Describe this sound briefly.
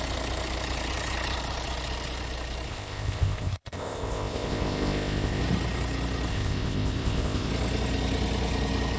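Scania R truck's diesel engine idling steadily.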